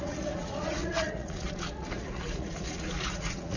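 Wet squishing and tearing of a raw minced-lamb and bulgur meatball mixture being kneaded by gloved hands in a glass bowl, in irregular strokes. A faint steady hum runs underneath.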